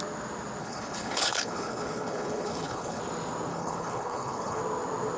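A couple of sharp metallic clacks about a second in, from the Gamo Shadow Whisper break-barrel air rifle being cocked and its barrel closed. Underneath, insects drone steadily with a thin high tone.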